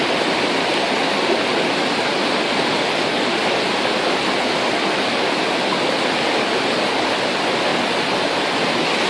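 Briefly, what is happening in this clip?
Steady rush of a fast-flowing river.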